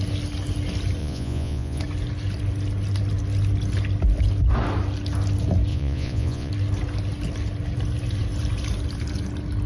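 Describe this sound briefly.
Water splashing in a stainless steel sink as a pineapple is rubbed and turned under the tap.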